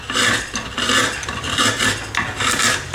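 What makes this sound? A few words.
wood rasping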